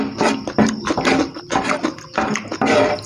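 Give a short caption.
Close-up eating sounds: repeated crunching and chewing of crispy battered fried chicken, with wet mouth sounds, and a metal spoon scraping sauce across the paper-lined table.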